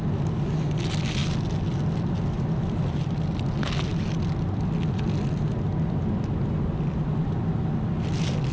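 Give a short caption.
Steady low drone of an airliner cabin in flight, with a few brief plastic crinkles from a packaging bag being handled.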